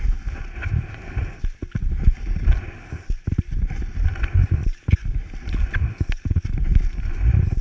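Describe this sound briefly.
Cross-country skis sliding and scuffing over packed snow, heard close up from a camera mounted on the ski boot: an uneven, deep rushing broken by frequent knocks and scrapes as the skier strides.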